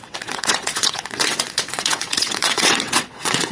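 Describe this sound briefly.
Thin plastic packaging crinkling and tearing in irregular bursts, as a plastic mailer bag is pulled open and a plastic zip-lock pouch is handled and opened.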